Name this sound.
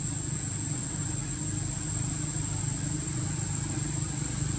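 vehicle engine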